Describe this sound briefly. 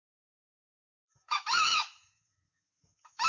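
Male green junglefowl calling.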